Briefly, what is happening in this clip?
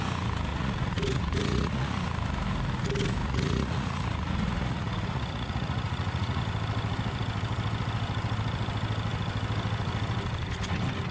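Harbor Freight Predator 420cc (13 hp) single-cylinder engine running steadily on its stock exhaust, freshly fitted with a new jet and air filter, with no bogging.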